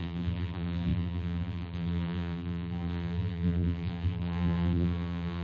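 A motor vehicle engine running nearby: a low rumble with a steady hum that grows louder about one and a half seconds in.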